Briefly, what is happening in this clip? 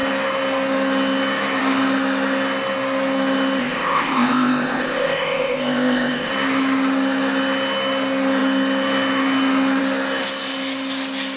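HAAS TM-1 CNC mill spindle and end mill cutting aluminum under flood coolant: a steady machining hum with a constant tone and a spray of noise.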